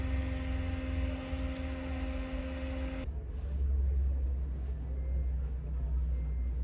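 Small electric cooling fans humming steadily, with a single click shortly after the start; the hum stops abruptly about two and a half seconds in, leaving a low rumble.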